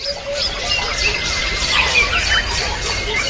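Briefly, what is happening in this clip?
A chorus of small birds chirping and calling over one another, with some lower rounded notes mixed in, over a steady low rumble.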